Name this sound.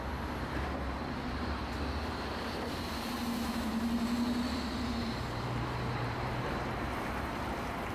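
bus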